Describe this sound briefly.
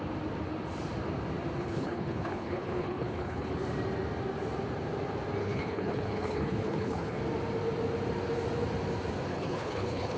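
E5 series Shinkansen pulling out of a station platform: the traction motors' whine rises steadily in pitch as the train gathers speed, over loud wheel and rolling noise.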